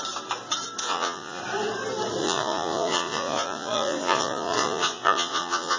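Steel spatula and knife clinking and scraping on a teppanyaki griddle in quick, irregular strikes, with the sharpest clink near the end, over background voices.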